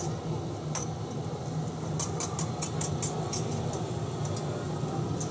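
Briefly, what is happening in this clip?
Metal spatula clinking and scraping on a steel flat-top griddle as cooked egg is scooped onto buns.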